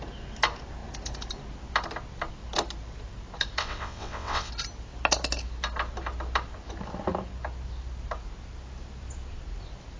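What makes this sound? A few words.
hand tool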